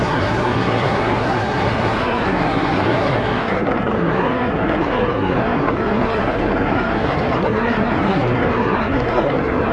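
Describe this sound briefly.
Steady, loud rushing noise with no motor tone, picked up by the glider's onboard FPV camera audio in flight.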